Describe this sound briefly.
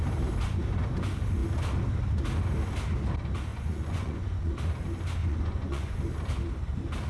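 Designed heavy-machinery sound for a steam turbine.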